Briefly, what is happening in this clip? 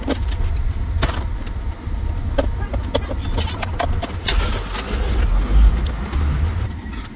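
Screwdriver and plastic casing of an all-in-one PC being handled on a desk: irregular light clicks and knocks over a low rumble.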